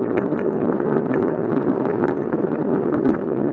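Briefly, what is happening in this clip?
Bicycle riding along, heard through a camera fixed to the frame: a steady rumble of the tyres and frame over the path, with wind buffeting the microphone and frequent small rattling clicks.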